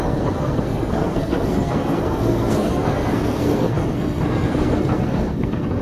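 Wind rushing and buffeting over a phone microphone held out in the open from a moving vehicle, mixed with road and traffic noise. A faint steady low tone runs through the middle few seconds.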